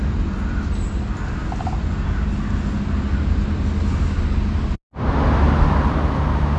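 Steady outdoor street background with a low traffic rumble. The sound cuts out for a moment about four and a half seconds in and comes back a little louder.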